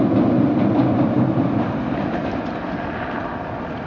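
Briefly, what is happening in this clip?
A passing train hauled by the Bulleid Battle of Britain class steam locomotive 34067 Tangmere, with a Class 47 diesel on the rear.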